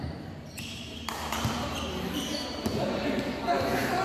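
A basketball bouncing a few separate times on a hard indoor court, with people talking in the hall.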